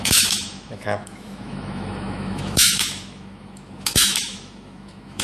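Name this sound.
punch-down tool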